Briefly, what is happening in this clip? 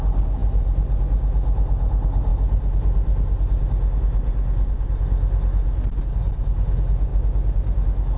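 Semi truck's diesel engine running steadily while driving, a continuous low drone with road noise heard from inside the cab.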